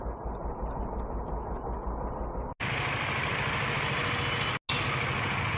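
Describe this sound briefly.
Riding noise from a KTM Duke 200 in traffic: its single-cylinder engine running under a heavy rumble of wind on the camera microphone.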